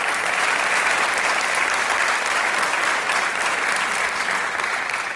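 Audience applauding: dense, steady clapping that dies away near the end.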